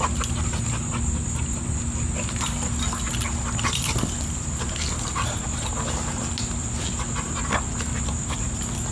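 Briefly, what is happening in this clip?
Two dogs play-wrestling on grass: panting and scuffling, with a few sharp knocks along the way. A steady high insect drone runs underneath.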